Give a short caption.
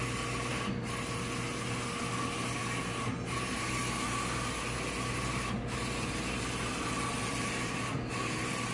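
Roland Soljet Pro III XC-540 54-inch printer/cutter printing.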